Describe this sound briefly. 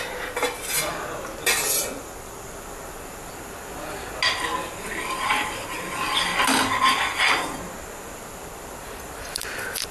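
Metal clinks and knocks of a steel cup and a nonstick pan on a gas stove as cooking oil is poured into the pan, in scattered light taps.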